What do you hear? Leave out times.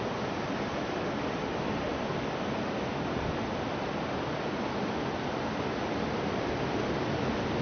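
Ocean surf breaking on a beach, a steady even wash of waves with no single break standing out.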